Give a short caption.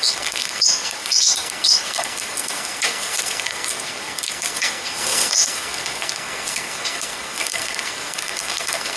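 Small pet parrots chirping: short, high, squeaky chirps scattered throughout.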